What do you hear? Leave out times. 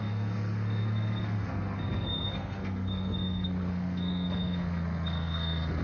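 Diesel engine of a truck-tractor pulling a bitrem (B-double) grain trailer combination, running steadily at low revs as it reverses.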